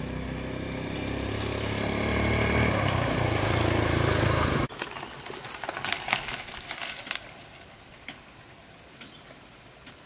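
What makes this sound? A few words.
motorbike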